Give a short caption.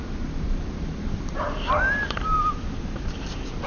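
Dogs barking in short bursts.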